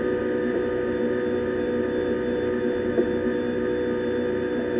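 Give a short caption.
Renault Clio Cup race car's four-cylinder engine heard from inside the cockpit, droning at steady high revs under full throttle in sixth gear, with wind and road noise.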